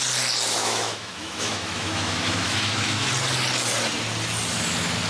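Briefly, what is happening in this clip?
MAN racing truck's diesel engine running at a steady pitch as the truck drives past.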